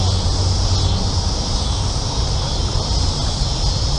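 Steady, high-pitched chorus of summer insects, with an even drone that does not change, over a low, uneven rumble from wind on the microphone.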